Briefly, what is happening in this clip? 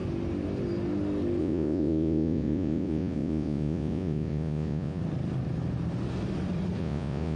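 Steady roadside traffic of motorcycles and cars passing close by, a continuous mix of engines and tyre noise.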